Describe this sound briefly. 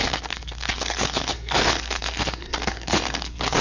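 Trading-card pack wrapper crinkling as a football card fat pack is torn open and the cards pulled out.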